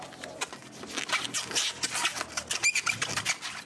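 Long latex modelling balloon being handled and twisted, its rubber rubbing and squeaking in quick runs, with one clear high squeak about three seconds in.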